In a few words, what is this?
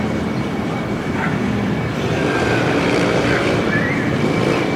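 jet airliner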